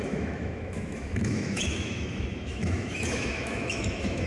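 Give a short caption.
Doubles badminton rally in an indoor hall: repeated sharp racket strikes on the shuttlecock mixed with players' footsteps thudding on the court mat, echoing in the hall.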